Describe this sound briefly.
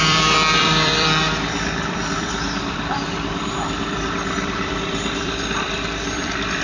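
Diesel engine of a small wooden river boat running steadily at an even pitch.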